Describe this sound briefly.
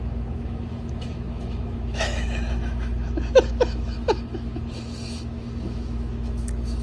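Black rotary telephone's dial being fingered and turned: a few scattered sharp clicks and short rattles, over a steady low hum.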